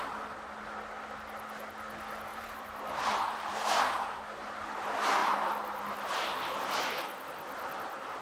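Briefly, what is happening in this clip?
Car driving along a road: steady road noise with a faint low hum.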